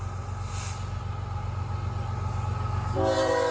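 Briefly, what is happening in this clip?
An approaching BNSF freight train's lead GE ES44C4 diesel locomotive, its engine rumble growing louder.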